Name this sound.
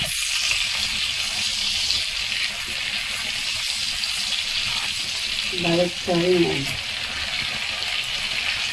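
frying food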